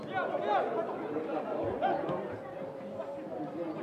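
Voices shouting and chattering around a football pitch during play, with a couple of loud calls in the first second.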